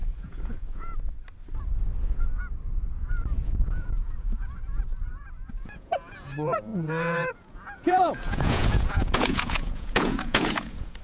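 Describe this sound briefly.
A flock of Canada geese honking overhead.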